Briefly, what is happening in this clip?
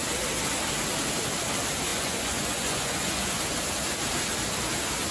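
Indoor artificial rock waterfall pouring into a pool: a steady rush of falling and splashing water.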